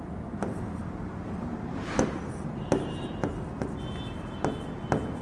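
Pen writing on an interactive display board: a scattering of faint taps and scratches from the pen tip on the screen, with a faint thin squeak now and then.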